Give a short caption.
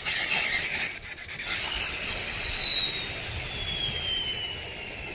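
Refrigerant gas venting from a refrigerator's sealed system through the opened pin valve. A loud hiss starts suddenly.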